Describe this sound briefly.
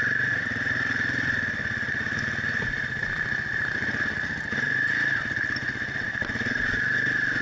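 Motorcycle engine running heard from a helmet-mounted camera, its revs rising and falling as the bike picks its way over rocky ground, with a steady high whine throughout.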